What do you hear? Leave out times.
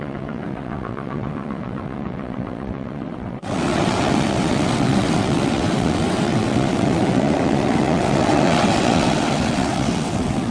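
Ocean surf breaking on a beach, with wind on the microphone.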